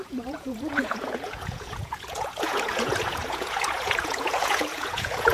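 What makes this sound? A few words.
wading water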